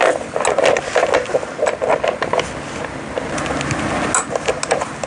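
Hard plastic parts of a toddler tricycle knocking, clicking and scraping as the rear storage basket is pushed and worked into its fitting on the frame, in irregular knocks throughout.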